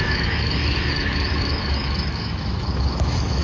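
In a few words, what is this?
locomotive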